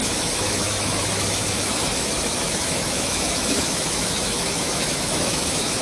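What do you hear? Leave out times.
Steady, even noise of a tomato paste can filling line running: a pneumatic piston filler and conveyor. A few brief sharper sounds come through.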